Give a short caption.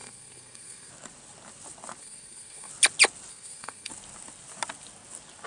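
Cameroon sheep pulling at and chewing dry hay: faint, irregular crunching and rustling.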